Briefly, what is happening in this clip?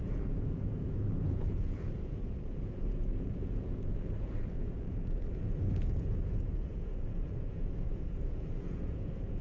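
Car driving along a road, heard from inside the cabin: a steady low rumble of engine and tyre noise, with a few faint clicks.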